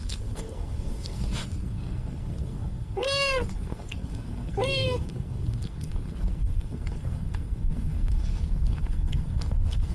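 A cat meowing twice, about a second and a half apart: two short calls that rise and then fall in pitch, the first louder and longer. Faint scattered clicks lie under them.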